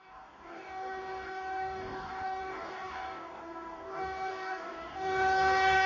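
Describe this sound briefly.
Indian Railways electric locomotive air horns sound in repeated blasts over the noise of running trains and rattling wheels.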